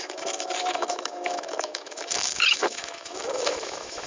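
Aerosol spray paint can hissing in one short burst about two and a half seconds in, spraying black paint onto a truck's steel wheel rim, amid faint scattered clicks.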